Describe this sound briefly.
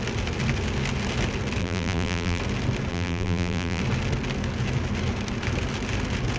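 Steady rain on a moving car together with the hiss of tyres on a wet road, heard from inside the cabin over a constant low road rumble.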